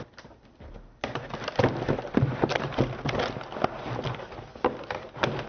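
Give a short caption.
Cardboard shipping box torn open by hand.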